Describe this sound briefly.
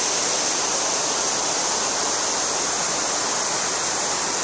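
Waterfall spilling over stone ledges into a pool, heard close up as a loud, steady rush of water.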